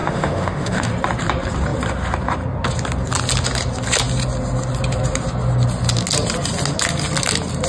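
Trading card pack wrapper being torn open and crinkled by hand: irregular crackles, sparse at first and busier from about halfway through.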